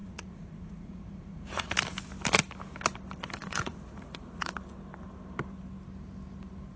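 Plastic corn starch packet crinkling and crackling as it is handled, in a dense run of sharp crackles for about two seconds, then a few more. A steady low hum lies underneath.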